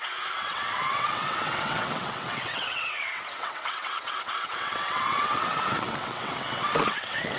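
Losi XXX-SCT radio-controlled short course truck's electric motor whining, rising and falling in pitch as the throttle changes, over the crunch of its tyres on gravel. Two sharp knocks come near the end.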